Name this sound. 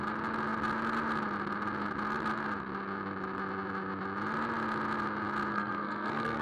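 RC nitro engine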